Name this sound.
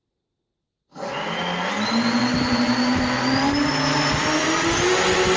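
brushless motor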